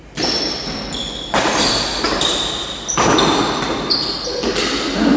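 Badminton rally: a string of sharp racket hits on the shuttlecock, a second or more apart, starting just under half a second in, with short high squeaks between the hits.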